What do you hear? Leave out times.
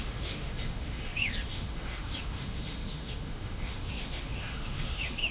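Several birds chirping and calling: many short, quick high calls scattered throughout.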